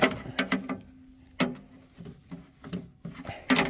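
Metal hand tools clinking and knocking on the steel top of an excavator's hydraulic tank as a screwdriver is taken up to pry off the stuck tank cover: irregular sharp knocks, the loudest at the very start and near the end.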